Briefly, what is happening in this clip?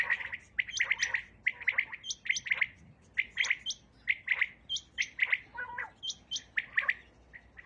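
Caged decoy quails calling for the hunt: many short, sharp calls from several birds, repeated in quick groups. A few calls open.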